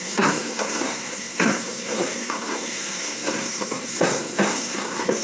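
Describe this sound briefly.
Grill Daddy steam grill brush scrubbing hot grill grates.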